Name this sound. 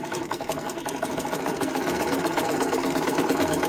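sewing machine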